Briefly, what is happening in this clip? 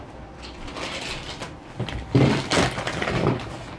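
Objects handled on a tabletop.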